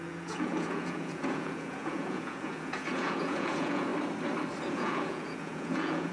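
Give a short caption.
MAIT HR130 rotary drilling rig at work. Its engine runs steadily under a string of metallic clanks and knocks from the drilling bucket and kelly bar.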